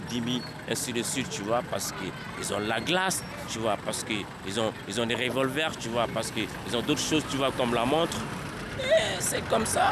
Bamako, Mali - Bamako - "Tu vois..."
Bamako - Mali
Devant la cathédrale du Sacré Cœur - rencontre inattendue